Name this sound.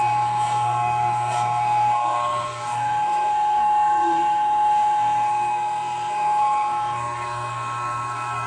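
hair clippers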